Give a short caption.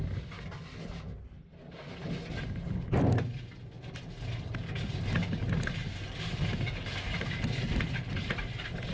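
Wheelbarrow being pushed across a lawn: a continuous rumbling rattle from the wheel and tray.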